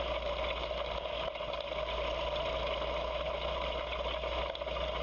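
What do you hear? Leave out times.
Mini bike engine running steadily while riding, holding an even pitch, with a low rumble of wind on the microphone.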